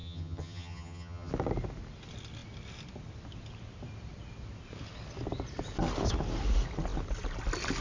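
A hooked fish splashing at the surface beside a kayak as it is brought to the net, with sharp knocks against the kayak. The splashing and knocks start about five and a half seconds in, after a quieter stretch.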